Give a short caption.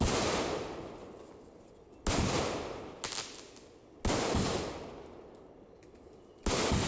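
Aerial fireworks bursting overhead.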